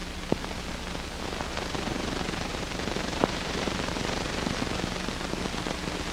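Steady hiss with a low hum and a few scattered clicks: the background noise of an old optical film soundtrack.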